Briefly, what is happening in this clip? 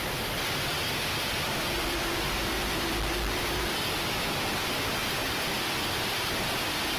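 Mount Washington Cog Railway coal-fired steam locomotive heard from inside its cab while it works, a loud, steady hiss of steam and running gear.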